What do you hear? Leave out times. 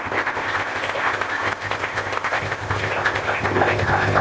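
Crowd applauding: a dense, steady patter of many hands clapping over a low hum.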